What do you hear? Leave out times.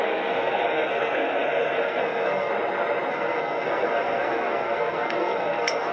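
A 1/14 scale RC hydraulic excavator running.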